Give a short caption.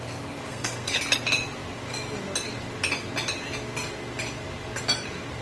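Forks and spoons clinking now and then against plates, a glass jar and a tabletop grill pan as a meal is eaten, with a steady low hum underneath.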